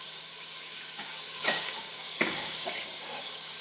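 Pork browning in hot oil in a stainless steel pot, sizzling steadily, with two sharp knocks of the metal stirring spoon against the pot a little before and after the middle.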